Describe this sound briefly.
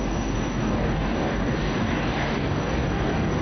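NR class diesel-electric locomotive and its stainless-steel passenger carriages rolling past the platform: a steady low engine and wheel rumble with a few sharp clicks early.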